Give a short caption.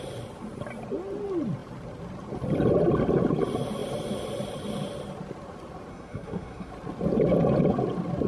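Scuba diver breathing through an open-circuit regulator underwater: a burst of exhaled bubbles rumbling past the housing.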